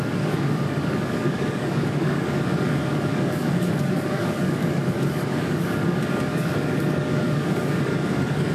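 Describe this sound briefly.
Cabin noise of an Airbus A220 climbing after takeoff: a steady drone of its Pratt & Whitney PW1500G geared turbofan engines and the rushing airflow, heard from a window seat over the wing. A low hum and a few faint steady tones sit within it.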